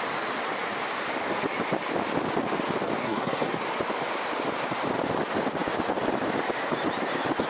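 Heavy wind buffeting on the microphone of a camera riding on a mountain bike descending at high speed, a loud, crackling rush of noise. A faint, wavering high whistle sits over it for the first half or so.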